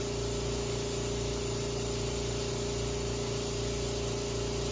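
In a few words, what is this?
air compressor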